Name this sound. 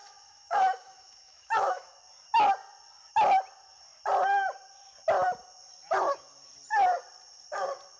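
dog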